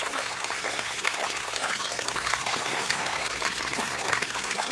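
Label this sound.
fountain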